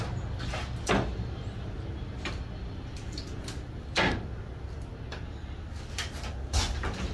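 A few short, scattered knocks and creaks from someone moving about inside a stripped-out wooden travel-trailer shell, the loudest about three and a half seconds in, over a low steady rumble.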